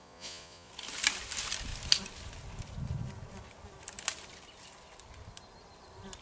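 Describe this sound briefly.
A person moving about among grass and rocks and handling things on the ground: rustling and scattered sharp cracks and clicks.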